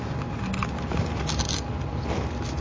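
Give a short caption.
Handling noise from a hand-held plastic model with small metal BBs inside being tilted and turned: irregular rustling and light rattling, coming and going in short bursts.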